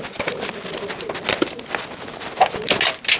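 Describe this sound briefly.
Insulated wires being handled and routed inside an electrical distribution board: rustling of wire insulation with scattered sharp clicks and ticks, a few of them louder.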